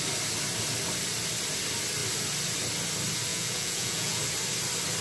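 Water running from a bathroom sink's mixer tap into a partly filled basin: a steady, even rush.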